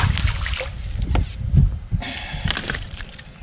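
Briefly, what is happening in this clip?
A hooked fish splashing and thrashing at the water's surface beside a boat as it is reeled in and lifted aboard.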